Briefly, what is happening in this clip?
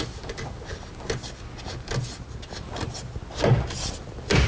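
Plastic J-channel strip being snapped and worked along the top edge of a pickup's inner tailgate panel: irregular clicks and knocks.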